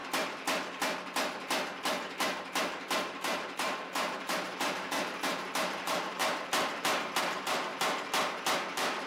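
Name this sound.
hammer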